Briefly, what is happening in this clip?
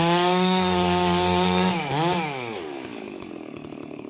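Holzfforma G660 chainsaw's two-stroke engine, new and being broken in, revved to full throttle in repeated bursts as it cuts thin logs, the revs sagging under load and dropping back to idle between cuts.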